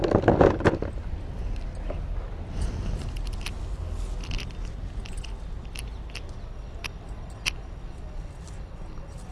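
Green chilli pods being harvested off a chilli plant: a scattered string of crisp snaps and clicks with faint rustling of leaves, the sharpest snap about three-quarters of the way through.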